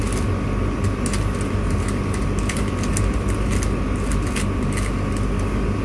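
3x3 puzzle cube being twisted by hand: a quick, irregular run of light plastic clicks as the layers turn, over a steady hum.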